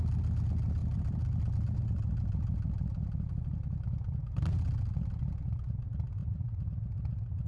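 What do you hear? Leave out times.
Harley-Davidson Softail's 124-cubic-inch S&S Evo V-twin running at low revs, a deep steady note.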